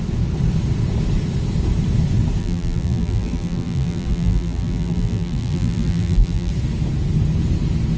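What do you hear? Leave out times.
Steady low rumble of a car driving on a wet road, engine and tyre noise heard from inside the cabin.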